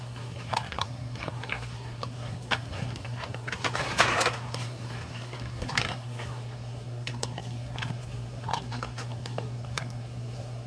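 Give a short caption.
Puppy crunching dry kibble while nosing among empty plastic water bottles in a plastic kiddie pool, with scattered crinkles and knocks of the bottles.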